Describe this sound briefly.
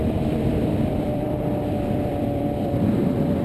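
Sport motorcycle engine running at road speed under heavy wind and road rush.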